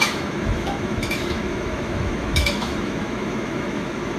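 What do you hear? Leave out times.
Tableware clinking: four short clicks of a plate and utensil.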